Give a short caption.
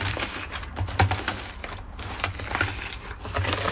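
Foam-bead slime (floam) pressed and kneaded by hand in a plastic tub, the beads crackling and popping.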